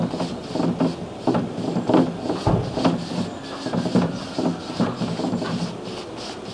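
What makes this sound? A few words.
brush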